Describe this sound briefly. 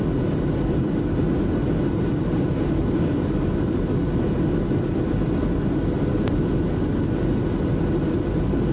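Jet airliner cabin noise at the window seat: a steady, deep roar of the engines and the air rushing past the fuselage, with a faint steady whine on top.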